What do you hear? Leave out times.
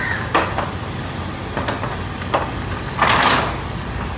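Handheld pump-pressure spray bottle misting water onto a car's side panel in several short hissing bursts, spaced irregularly, with light clicks and rustling between them.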